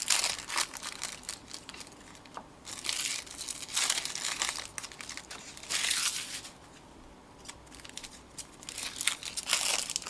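Foil wrappers of Panini Optic football card packs being torn open and crinkled by hand, in several short bursts.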